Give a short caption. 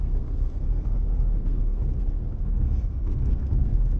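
Jeep driving slowly along a dirt trail: a steady low rumble of the engine and tyres rolling over dirt and gravel.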